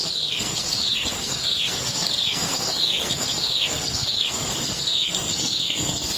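A bird calling over and over: a high falling note, repeated roughly every half to two-thirds of a second.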